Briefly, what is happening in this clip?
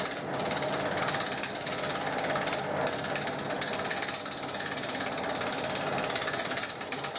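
A woodworking power tool cutting into chestnut wood.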